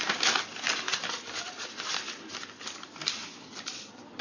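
Paper rustling and crinkling as a folded letter is slid into a manila envelope and the envelope is smoothed flat. Quick rustles come thickly for the first couple of seconds, then thin out.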